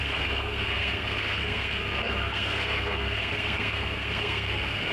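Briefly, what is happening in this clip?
Steady wind buffeting the microphone over the rush of water past a moving boat's hull.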